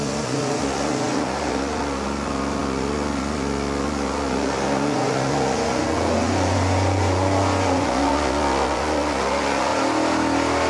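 Big-block Chevrolet 454 V8 running at wide-open throttle on an engine dyno, with the revs climbing through a pull.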